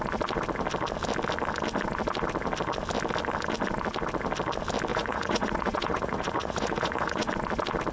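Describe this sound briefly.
Water boiling in a pot: a steady bubbling made of many small pops.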